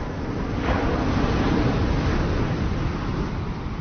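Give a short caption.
Ocean surf.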